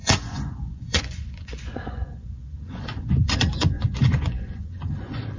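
A .22 RTI Prophet Performance PCP air rifle fires once, a single sharp crack, and under a second later a faint knock comes back as the slug strikes the target 140 yards out. A few seconds later come scattered soft clicks and rustling from handling the rifle.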